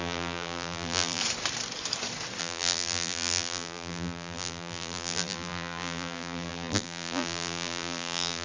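Dry palm fronds rustling and crackling as they are handled and pushed about, with a single sharp click late on, over a steady hiss.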